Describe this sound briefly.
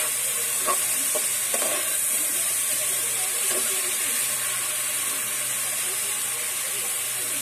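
Sliced onion, garlic and green chillies sizzling in soybean oil in a pan, a steady hiss.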